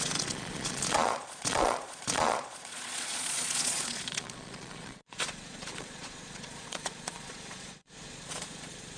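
A car tyre rolling over a bag of potato chips and crushing it: three loud crunching cracks about a second and a half to two seconds in, then a softer crackling as the bag flattens. A car engine idles low underneath.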